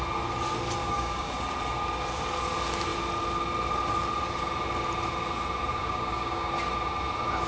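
Steady machine drone of wash-bay equipment, a constant hum made of several steady tones over a low rumble, with no water spraying.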